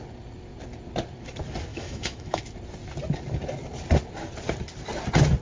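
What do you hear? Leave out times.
Cardboard shipping box being handled and worked open by hand: scattered taps and scrapes on the cardboard.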